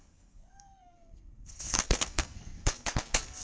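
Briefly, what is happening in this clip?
Consumer aerial fireworks going off.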